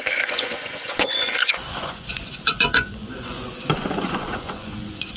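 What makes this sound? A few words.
metal parts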